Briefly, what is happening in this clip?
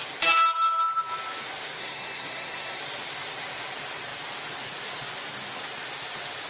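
Steady rush of heavy rain on a moving car and its tyres on the flooded road, heard from inside the car.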